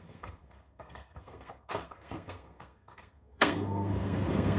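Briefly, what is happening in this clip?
A run of light clicks.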